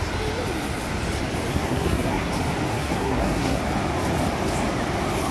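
Wind buffeting the microphone in a steady low rumble, over the wash of surf on the shore.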